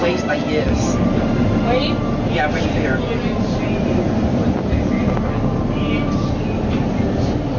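REM light-metro train running along its track, heard from inside the car as a steady low rumble, with passengers' voices talking indistinctly over it.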